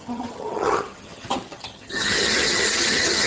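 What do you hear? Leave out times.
A vaper taking a hit on a Wismec Reux rebuildable tank atomizer: soft breathing.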